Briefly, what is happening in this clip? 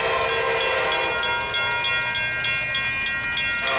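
Diesel locomotive's multi-chime air horn blowing for a grade crossing.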